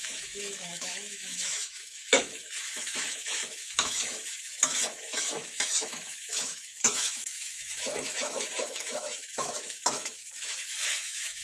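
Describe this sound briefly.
Garlic fried rice with leftover adobo and egg sizzling in a wok-style pan while a slotted spatula stirs and tosses it. A steady frying hiss runs under frequent, irregular clicks and scrapes of the spatula against the pan.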